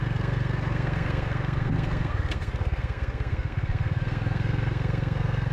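Motorbike engine running steadily while riding along a road, with a brief knock about two seconds in.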